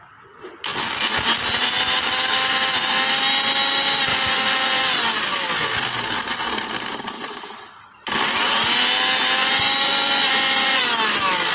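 Butterfly mixer grinder running twice with egg shells in the jar, grinding them to powder to sharpen the blades. Each run starts abruptly at full loudness, about half a second in and again about halfway through, and falls in pitch as it winds down before stopping.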